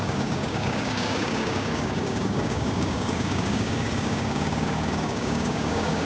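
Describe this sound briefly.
Auto rickshaw's small engine running steadily on the move, heard from inside its open-sided cabin, with road noise and the sound of trucks alongside. Its pitch rises and falls with speed in places.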